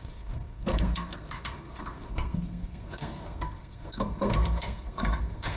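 A steel wrench prying against a seized rear brake caliper: irregular metallic clicks, knocks and short scrapes, with bunched clicking about a second in, around three seconds and near the end. The caliper is stuck fast on its bracket.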